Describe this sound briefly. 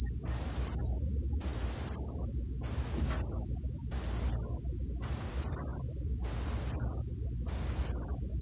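담색방울벌레, a small Korean bell cricket, singing at 28 °C.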